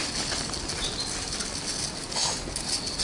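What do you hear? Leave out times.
Light crackling and crunching in snow.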